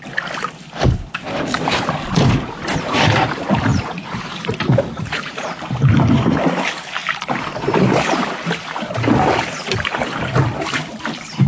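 Paddle strokes splashing and pulling through water as a small outrigger canoe is paddled, a stroke roughly every second, somewhat irregular.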